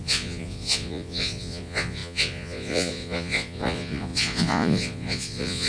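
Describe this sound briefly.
Close-up eating of fried chicken wings: irregular sharp crunching bites and chewing.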